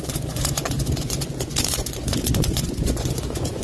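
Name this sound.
wood fire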